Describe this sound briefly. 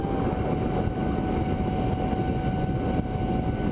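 Electric ducted fan of an FF-22 foam RC jet whining steadily in flight, heard from the onboard GoPro over a rush of wind noise.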